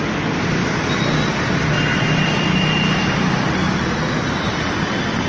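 Steady road traffic on a city street, a continuous blend of passing vehicles with no single event standing out.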